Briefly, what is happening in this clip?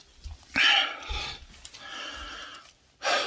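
A man breathing loudly close into a handheld microphone.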